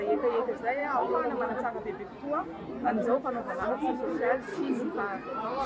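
Continuous speech with the chatter of a crowd around it.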